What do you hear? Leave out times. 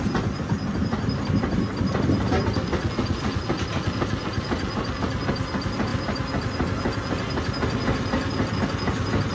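Jaw crusher running and crushing rock: a steady machine rumble under a dense clatter of stones cracking and knocking in the jaws.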